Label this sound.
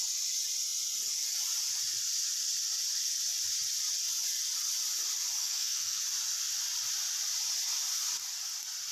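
frying food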